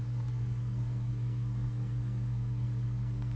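Steady low hum and hiss of the recording setup, with a few faint clicks.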